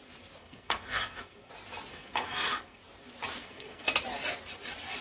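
Cookware sounds from a frying pan: a clank, then a spatula scraping against the pan in short, irregular strokes while a bánh xèo (Vietnamese crispy pancake) is worked in hot oil.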